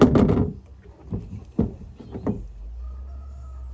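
A loud quick clatter of knocks, then several separate sharp knocks, from pork being cut and handled with a knife on a pickup truck's plastic bed liner and tailgate. A low steady hum comes in after about two and a half seconds.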